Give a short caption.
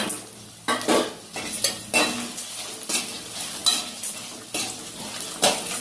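Dried red chillies and coconut pieces frying in hot oil in a stainless steel kadai, while a steel ladle scrapes and clinks against the pan as they are stirred.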